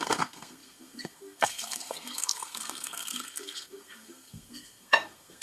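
Hot water poured from a glass kettle into a ceramic mug, a faint splashing trickle for about two seconds. A few sharp knocks follow near the end.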